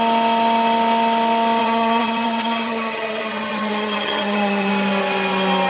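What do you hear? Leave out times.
Jointer cutterhead of a GIBEN combination woodworking machine running empty with a steady whine.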